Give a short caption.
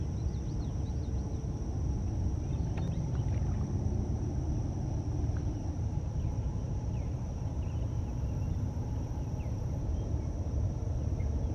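Steady low rumbling background noise with a thin, steady high-pitched hum above it.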